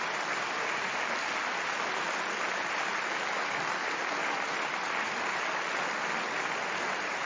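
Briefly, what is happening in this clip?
Audience applauding.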